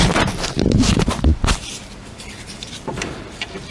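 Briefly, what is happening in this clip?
Hand tools clicking and clanking on a car's front anti-roll bar drop link as it is worked loose.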